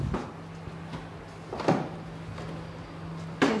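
A door unlocked with a key and pushed open, with a clunk at the start and a couple of knocks after it, over a steady low hum.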